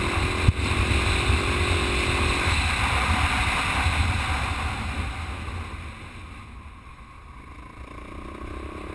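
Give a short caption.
Husaberg 450 FE single-cylinder four-stroke dirt bike engine running at speed on a gravel road, heard under heavy wind rush on a helmet camera.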